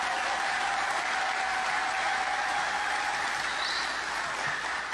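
Audience applauding, a dense, steady clapping that thins slightly near the end.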